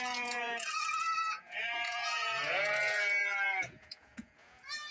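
Goats bleating: two long, loud bleats one after the other, then a third starting near the end.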